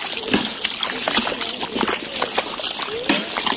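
Splashing and wet squelching in shallow muddy water, a quick run of small splashes from hands groping through the mud.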